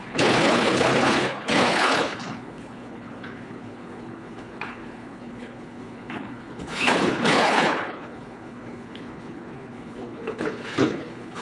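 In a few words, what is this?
power tool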